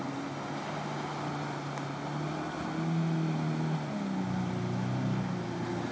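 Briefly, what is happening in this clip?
A first-generation Subaru Forester's flat-four boxer engine revving up and down as it pushes through a muddy bog hole.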